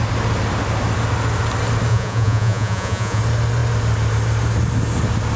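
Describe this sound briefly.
Bugatti Veyron Grand Sport Vitesse's quad-turbo W16 engine running steadily at low revs: a deep, even hum that holds without revving.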